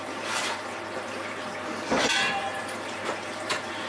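Stainless steel stovetop pot being handled: one loud metallic clank about halfway through, with a couple of fainter knocks around it.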